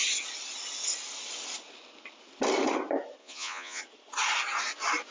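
Aerosol brake cleaner hissing as it is sprayed onto a new brake rotor. A loud spray at the start tails off over about two seconds, and several shorter sprays follow in the second half. A sudden loud noise comes about two and a half seconds in.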